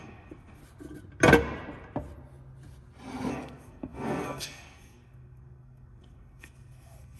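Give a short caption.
Cast aluminium Honda K-series transmission case halves being worked together: a few knocks and clunks as the upper case is set down.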